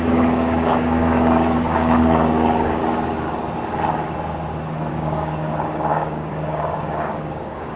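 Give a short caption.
Cessna 172 Skyhawk's piston engine and propeller running at climb power, a steady hum whose pitch shifts a couple of times.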